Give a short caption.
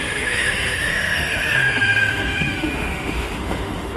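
Passenger train of Trenitalia coaches rolling slowly past along the platform, with steady wheel and rail noise.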